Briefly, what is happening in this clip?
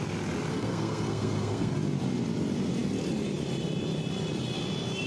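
Small motorcycle and scooter engines running and revving as a steady stream of bikes passes close by, their pitch rising and falling with each pass.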